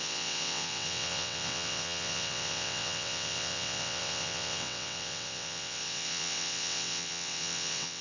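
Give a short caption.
CNC milling machine's spindle running at high speed with a tiny end mill cutting pivot holes in brass sheet: a steady high whine over a steady hiss.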